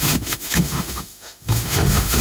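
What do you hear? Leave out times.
Nylon storage bag being pulled free of its Velcro mount.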